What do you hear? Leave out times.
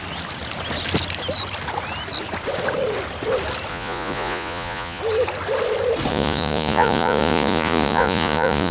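Hooves of a pair of horses drawing a carriage clip-clop along a dirt track.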